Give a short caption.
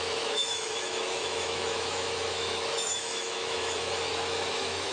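Homemade table saw running and cutting a row of box-joint finger slots in a wooden board held in a box joint jig.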